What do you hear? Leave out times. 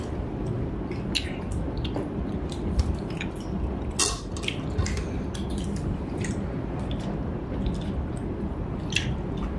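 People eating: wet chewing and mouth sounds, with scattered sharp clicks of cutlery on plates.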